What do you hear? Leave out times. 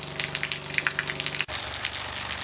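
Water trickling and splashing in a steady crackling patter.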